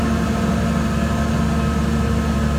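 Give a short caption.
Hydraulic excavator's diesel engine running under digging load.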